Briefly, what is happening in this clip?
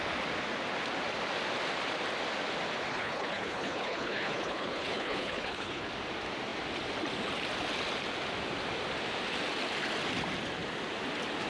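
Small waves breaking and washing up on a sandy beach, a steady rushing that swells and eases.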